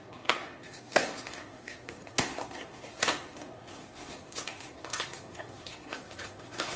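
Small cardboard box being pried and torn open by hand: a handful of sharp snaps and crackles of cardboard and tape, about one a second, then quicker, lighter crackling as the packing inside is pulled open near the end.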